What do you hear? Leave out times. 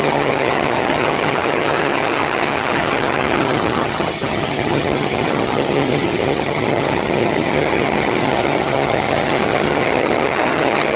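Sea surf on a beach.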